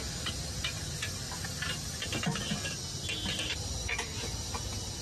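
Bhatura deep-frying in a large wok of hot oil: a steady sizzle with scattered short crackles and clicks, the loudest about two seconds in.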